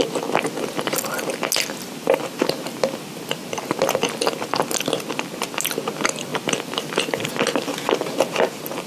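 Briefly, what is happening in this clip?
Edible chalk being bitten and chewed close to the microphone.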